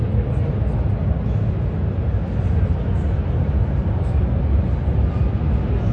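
Busy exhibition-hall ambience: a steady low rumble with a faint murmur of visitors' voices.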